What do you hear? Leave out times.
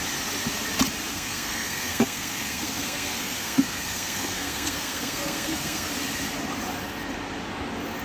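Cardboard shipping box being handled and opened by hand: scattered sharp clicks and taps of the flaps and loose plastic strapping, with a short rustle, over steady background noise.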